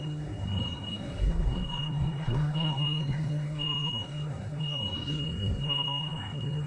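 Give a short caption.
Intensive care unit recording played over loudspeakers.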